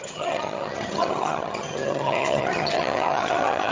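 Volleyball rally in a large, echoing arena: the ball is struck several times with sharp slaps. Players' voices call out over it, growing louder about half a second in.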